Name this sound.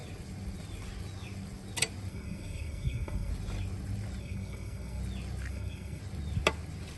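bird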